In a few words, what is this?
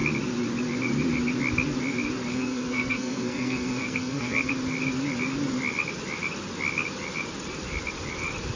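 frog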